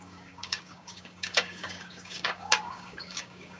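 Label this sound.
clicks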